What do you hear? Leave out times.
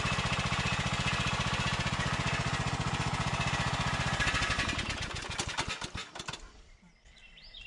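Kohler Courage 20 hp single-cylinder engine on a riding lawn tractor running steadily.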